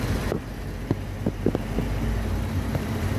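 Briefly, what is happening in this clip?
Ford Taurus idling with a steady low hum.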